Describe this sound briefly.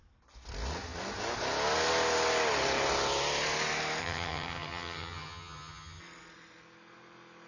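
Car engines revving and driving past, with the loudness swelling and fading as they approach and move away.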